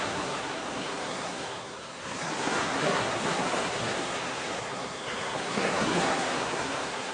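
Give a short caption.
Sea surf.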